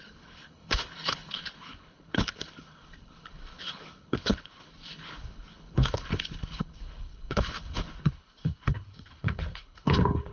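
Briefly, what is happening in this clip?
Snow-covered firewood logs being carried in and set down on wooden boards: a long series of irregular wooden knocks and thunks, some of them loud, mixed with footsteps.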